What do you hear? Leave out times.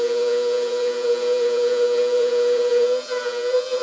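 Milling machine cutting aluminium dry with an end mill.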